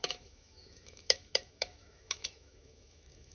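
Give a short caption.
Stainless steel tongs clicking and clinking against the rims of earthenware pots as boiled chicken pieces are lifted out of the broth, in irregular scattered clicks with a few louder clusters.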